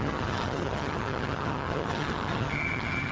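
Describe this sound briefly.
Ice hockey game sounds on an indoor rink: skates scraping the ice and scattered stick and puck clicks over a steady low rumble.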